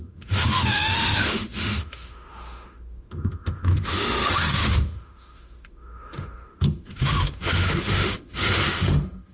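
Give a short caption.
Power drill-driver running in repeated short bursts, speeding up and slowing down, driving in the mounting screws of a garbage disposal's sink mount.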